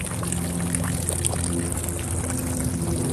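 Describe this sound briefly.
Fountain water pouring and trickling steadily from statue spouts into a basin.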